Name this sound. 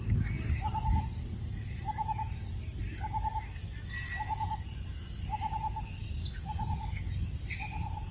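animal call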